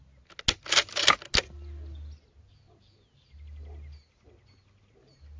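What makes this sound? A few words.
rifle bolt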